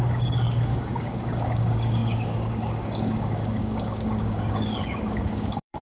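Garden fountain trickling steadily over a low, even hum, with a few faint bird chirps. The sound cuts off abruptly about five and a half seconds in.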